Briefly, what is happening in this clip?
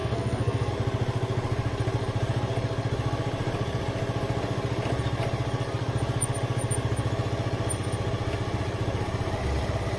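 Motorcycle engine running steadily while the bike is ridden.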